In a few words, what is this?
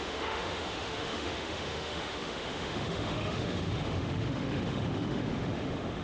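ferry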